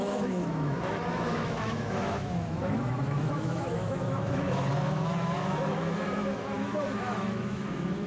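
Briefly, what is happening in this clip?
Several race cars' engines on a dirt track, revving hard.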